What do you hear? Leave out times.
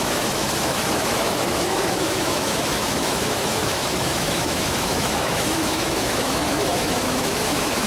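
Steady rush of running water, with faint snatches of people's voices over it now and then.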